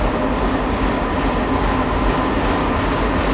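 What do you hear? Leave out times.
A Renfe Class 253 electric locomotive hauling a steel-coil freight train rumbles steadily as it approaches through an underground station.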